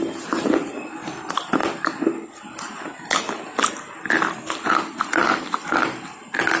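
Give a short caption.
Slate pencil being bitten and chewed with the front teeth.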